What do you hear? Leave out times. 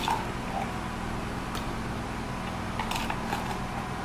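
A spatula scooping thick, creamy body scrub and dropping it into a stainless steel bowl: a few short soft squelches and light scrapes against the metal, over a steady low hum.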